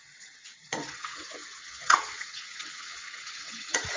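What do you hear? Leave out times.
Chicken frying in a steel kadhai while being stirred with a steel spoon.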